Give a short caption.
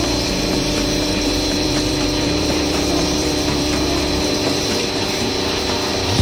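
Daewoo DAX65-100 1600 W electric pressure washer running, its motor and pump giving a steady hum under the constant hiss of the high-pressure water jet.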